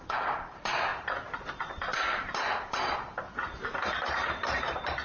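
A series of sharp metal-on-metal knocks at an uneven pace, several loud and others lighter, each ringing briefly.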